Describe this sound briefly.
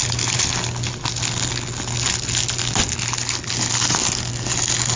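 Plastic shrink-wrap being peeled and torn off a DVD case.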